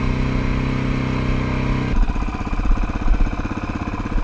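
Suzuki DRZ400E's single-cylinder four-stroke engine idling just after a cold start, warming up after four months unused. About two seconds in, the steady note drops to a slower idle.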